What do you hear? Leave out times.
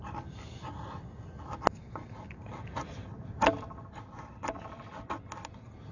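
Knife blade shaving thin curls off a stick of fatwood (resin-rich pine): irregular short scraping strokes, with a few sharp clicks in between.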